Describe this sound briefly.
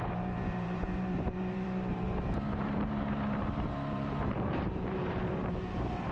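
Outboard motor running steadily under load, driving a small open fishing boat through rough chop, with water rushing and spraying off the hull and wind buffeting the microphone.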